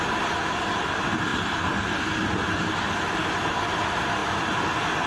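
Steady running noise of a train moving at speed, heard from the front cab: an even rushing rumble with a faint steady whine over it.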